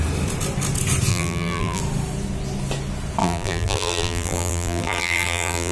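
Cut beetroot pieces being handled in a stainless steel bowl: a few light metal clinks and scrapes, the loudest a little over four and a half seconds in.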